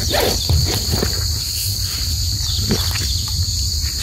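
Steady, high-pitched chorus of insects trilling in the vegetation, with a low rumble underneath and a few soft rustles of steps in the first second or so.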